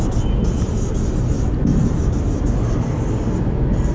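Pen writing by hand on an interactive whiteboard: a run of irregular, short scratchy strokes as a word is written, stopping shortly before the end.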